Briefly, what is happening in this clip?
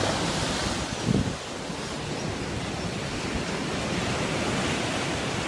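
Sea surf breaking on a sandy beach.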